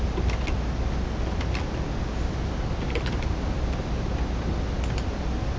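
Computer keyboard keys pressed in small, scattered clusters of clicks, over a steady low electrical hum and hiss.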